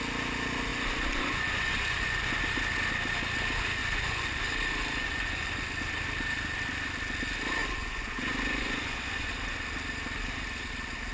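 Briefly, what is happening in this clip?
A Suzuki DR-Z dual-sport motorcycle's single-cylinder four-stroke engine running steadily while riding a gravel road, with tyre and chassis clatter.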